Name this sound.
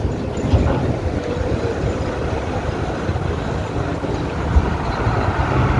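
bus engine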